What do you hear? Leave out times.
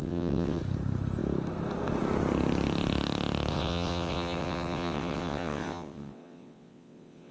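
The 185cc engine of a home-built reverse trike passing by on the road.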